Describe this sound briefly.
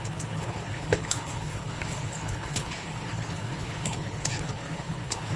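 Dried fish (buwad) frying in oil in a nonstick pan: a steady sizzle with scattered small pops and crackles, and now and then a click of metal tongs turning the pieces.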